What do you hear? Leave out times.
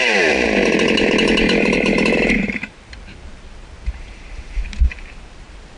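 Husqvarna 372XPW two-stroke chainsaw cutting into the base of a redwood under load, its engine note dipping and climbing back several times as it works through the cut.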